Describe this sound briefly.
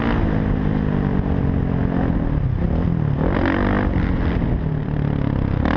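Dirt bike engine under hard riding on a motocross track, its pitch rising and dropping again many times as the throttle opens and the gears change, heard from a helmet-mounted camera.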